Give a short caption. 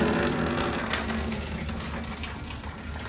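Collected rainwater pouring out of plastic sheeting over a hole in the van roof and splashing down.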